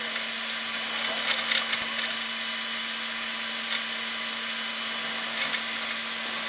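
Steady hiss and a constant low hum with no real sound behind them: the noise floor of a silent audio track. A few faint clicks crackle through it between one and two and a half seconds in, again around four seconds, and near six seconds.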